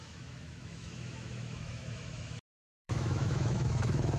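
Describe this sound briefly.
Low, steady engine rumble, like a motor vehicle running.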